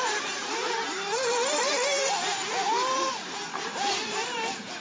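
Several 1/8-scale nitro RC buggies' small two-stroke glow engines running at once, each high whine rising and falling in pitch as the cars rev and back off around the track, the whines overlapping.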